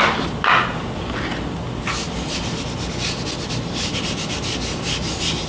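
A hand rubbing and sweeping over a self-adhesive plastic laminating sheet laid on a paper page, in repeated short scratchy strokes, pressing the air out so the sheet seals. It opens with two sharp rustles of the sheet being handled, about half a second apart.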